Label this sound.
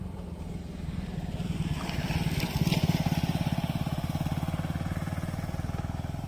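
motorcycle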